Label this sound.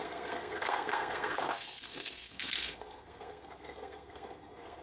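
dominoes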